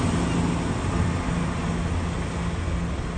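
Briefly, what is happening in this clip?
Class 170 Turbostar diesel multiple unit on the move, its underfloor diesel engines droning steadily.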